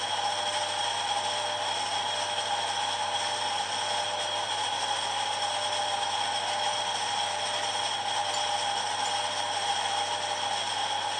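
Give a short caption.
Harrison lathe running, a steady machine hum.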